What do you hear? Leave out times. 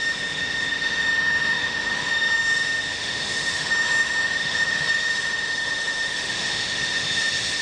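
Grumman F-14 Tomcat's jet engines running at taxi power close by: a steady high whine over a constant jet roar.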